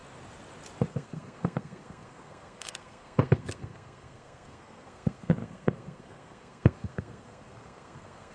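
Aerial firework shells bursting: about ten sharp bangs in quick clusters of two or three, the last of them about seven seconds in.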